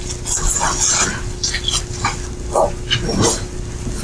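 Dry-erase marker drawing on a whiteboard: a series of short, faint strokes, over a faint steady hum.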